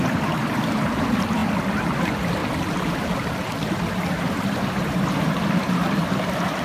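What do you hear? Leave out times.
Shallow river running over a stony bed, a steady rushing that grows gradually louder.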